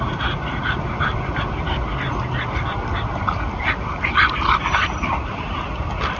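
Two puppies, a Chinese Shar Pei and a French bulldog, play-fighting, with many short yaps and whines in quick succession, the loudest a little after three and a half seconds in.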